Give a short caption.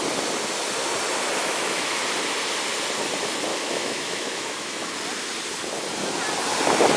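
Heavy storm surf breaking and washing up a sandy beach, with wind on the microphone.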